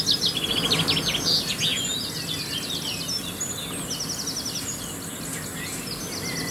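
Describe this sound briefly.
Small birds singing in the background, a mix of short chirps and quick repeated trills throughout.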